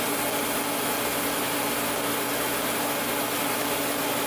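Pulsed TIG welding arc fusing thin-wall stainless steel tube without filler, run at full pedal: a steady hissing buzz over a low hum.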